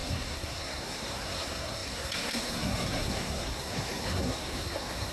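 Steady rushing noise of the outdoors, with two sharp clicks close together a little under halfway and a few low thumps later on.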